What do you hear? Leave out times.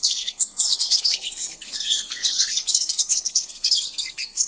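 Several European goldfinches chirping and twittering in a dense, fast chorus.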